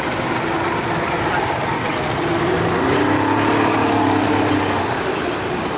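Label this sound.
motorboat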